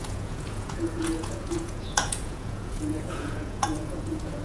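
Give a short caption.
A metal spoon stirring a wet minced-meat filling in a ceramic bowl, soft and squelchy, with a few sharp clinks of the spoon against the bowl.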